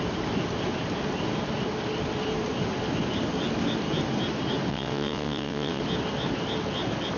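Steady night ambience: an even rush of noise with a constant low hum, joined about three seconds in by a high, quick, evenly repeating chirping.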